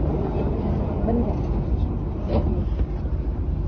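Steady low rumble inside a Dubai Metro train cabin at a station as the doors close, with a brief knock about two and a half seconds in.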